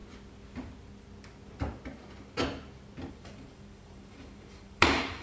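CNC-cut wooden boat frame parts knocking against each other and the construction board as a side timber is pressed and tapped home into its joints: several light knocks, then one sharper, louder knock near the end.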